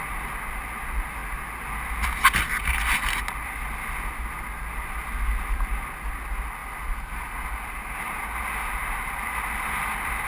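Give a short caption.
Helmet-camera sound of a motorcycle riding down a gravel track: a steady, muffled mix of engine, tyres on gravel and wind on the microphone.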